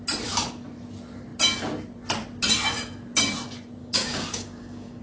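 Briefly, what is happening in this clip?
A spatula stirring food in a steel kadai on a gas stove, about fifteen irregular scraping and knocking strokes against the pan.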